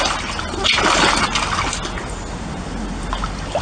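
Water splashing and sloshing as a mink thrashes through a shallow pond chasing a rat, with a sharper splash about a second in.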